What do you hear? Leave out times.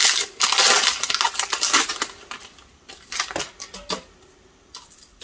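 Foil wrapper of a hockey card pack crinkling and tearing as it is ripped open by hand, with many sharp crackles.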